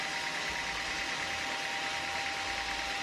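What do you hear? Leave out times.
Sawmill band saw running steadily, its blade ripping lengthwise through a thick timber plank, over the continuous drone of the machine's engine.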